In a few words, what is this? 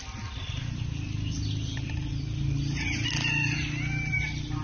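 rooster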